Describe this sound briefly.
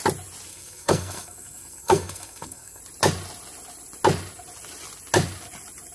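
Steady chopping strikes of a blade into bamboo.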